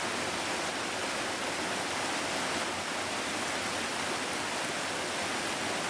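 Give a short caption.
Whitewater of a stream cascading and rushing over rocks, a steady, unbroken rush of water.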